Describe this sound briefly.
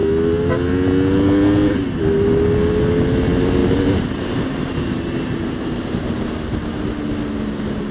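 Motorcycle engine accelerating hard.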